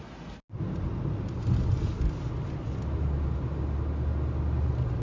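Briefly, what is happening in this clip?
Car on the move.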